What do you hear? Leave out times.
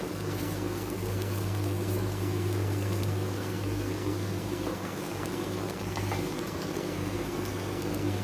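A creamy chicken stew simmering in a pan, its thick sauce bubbling and popping softly over a steady low hum.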